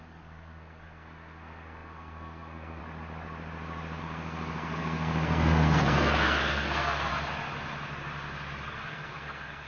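Uerdinger railbus (DB VT 798) passing by, its underfloor diesel engine droning with the low hum that gave it the nickname 'Roter Brummer' (red hummer). The drone grows steadily louder as it approaches and peaks about five and a half seconds in with a rush of wheel and wind noise, then drops in pitch and fades as it runs away.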